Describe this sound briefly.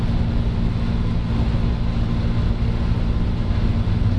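103 series electric train heard from inside its motor car (MoHa 103), running under a steady low rumble of wheels on rail.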